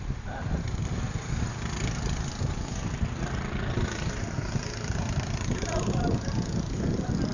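Wind rumbling on the microphone, with faint voices of onlookers in the background.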